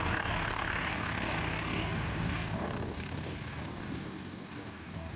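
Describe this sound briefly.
Single-engine propeller tow plane's engine running steadily as the plane taxis, with a thick propeller drone.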